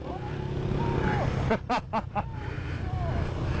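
Honda CB300F Twister's single-cylinder engine running at road speed while the bike eases off, with wind rushing over the microphone.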